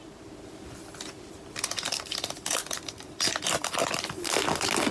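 A foil trading-card pack wrapper being torn open by hand, crinkling and ripping in irregular bursts that start about two seconds in and are loudest near the end.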